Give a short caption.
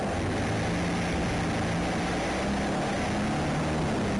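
Onboard sound of a vehicle driving on a gravel mountain track: the engine runs with its pitch rising and falling as the revs change, under a loud, steady rushing noise that overloads the recording.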